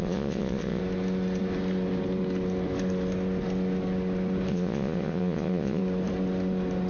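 Motorboat engine running at a steady high speed with an even drone, then throttled back just before the end, its pitch dropping.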